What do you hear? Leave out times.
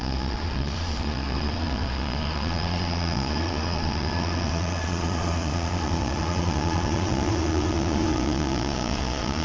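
GBRf Class 66 diesel-electric locomotive, with its two-stroke V12 diesel running, drawing a train of hopper wagons slowly past, a steady low rumble with high steady tones.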